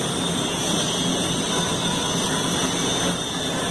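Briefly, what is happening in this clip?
Steady mechanical hum with an even hiss, unchanging throughout.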